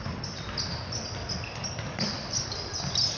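A basketball bouncing on a hardwood court during play, with a couple of sharp bounces over steady background noise and brief squeaks near the end.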